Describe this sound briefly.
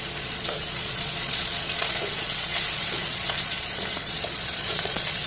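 Chopped onions and green chillies sizzling steadily in hot mustard oil in a nonstick kadhai, with a wooden spatula stirring and scraping against the pan in scattered small clicks.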